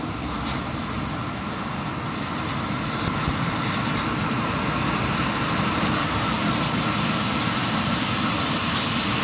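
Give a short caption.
Twin-turbine ambulance helicopter running up on the ground before take-off. A turbine whine rises slowly in pitch as the sound grows steadily louder.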